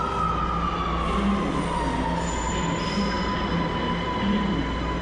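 Electric metro train running alongside a platform: a loud, steady rumble of wheels on rail with a motor whine that falls in pitch over the first two seconds as the train slows, then holds steady.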